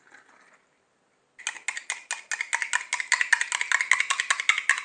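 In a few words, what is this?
spoon in glass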